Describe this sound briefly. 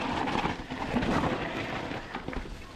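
YT Capra Core 3 MX mountain bike riding down a rough trail: tyres rolling over dirt and rock and the bike rattling, with wind rush on the microphone.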